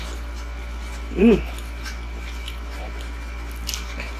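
A person chewing a mouthful of turkey slider on a soft bun, with faint wet mouth clicks. About a second in there is one short hummed "mm" of enjoyment that rises and falls in pitch.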